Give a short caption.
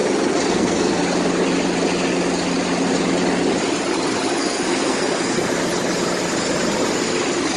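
Helicopter hovering close overhead: steady rotor and turbine noise mixed with the rush of rotor downwash, with a high whine running through it.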